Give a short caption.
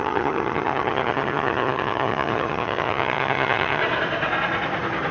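Steam-hauled train approaching, its sound growing steadily louder.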